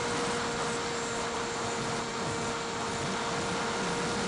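Electric motor and propeller of the Caipirinha FPV aircraft in flight, a steady whine over loud wind rush, heard from its onboard camera.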